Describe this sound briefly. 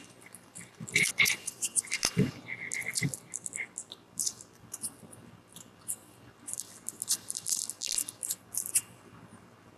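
Tip of a small carving knife cutting and prying into a raw red radish: crisp, irregular clicks and crunches of the firm flesh as pieces are scooped out.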